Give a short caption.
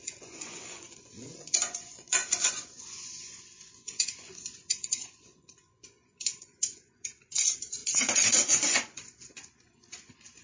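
Beef steaks frying in a nonstick pan with a faint sizzle, under repeated sharp clicks and scrapes of a metal fork against the pan as the steaks are turned.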